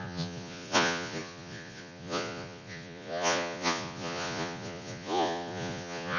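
Badminton rally: rackets striking the shuttlecock in sharp cracks about every one and a half seconds, with sneakers squeaking and feet landing on the court mat between shots.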